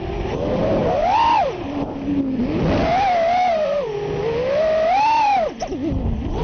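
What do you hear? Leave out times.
FPV quadcopter's motors and propellers whining.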